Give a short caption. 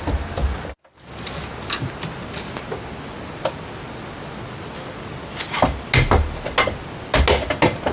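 Irregular light knocks and taps from a cat batting a small toy basketball around a carpeted cat tree, the ball dropping through the net and the cat's paws scrabbling on the post and platform.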